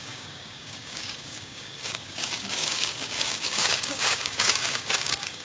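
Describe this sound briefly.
Dry fallen leaves crunching and rustling.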